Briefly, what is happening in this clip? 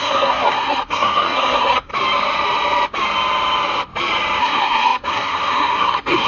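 Belt sander grinding into the sheet metal of a car's rear body panel to cut through its spot welds, its whine sagging in pitch each time it is pressed into the metal.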